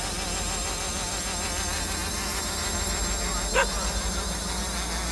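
Quadcopter's motors and propellers buzzing steadily in flight, the pitch wavering slightly. One brief short sound about three and a half seconds in.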